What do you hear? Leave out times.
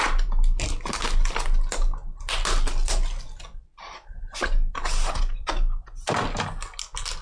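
Trading-card hobby box being opened and a foil-wrapped pack handled: an irregular run of cardboard and foil crinkles, taps and thunks.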